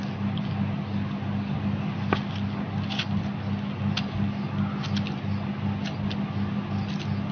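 A steady low hum, with a few scattered sharp clicks as a kitchen knife cuts through a carrot held in the hand.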